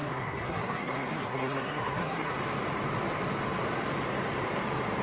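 Steady engine and tyre noise heard inside a moving car's cabin at an even speed, with a constant low hum.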